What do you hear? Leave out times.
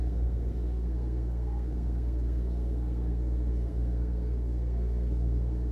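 Diesel engine of an Amazon passenger riverboat running at a steady cruise, a deep, even drone with a constant hum.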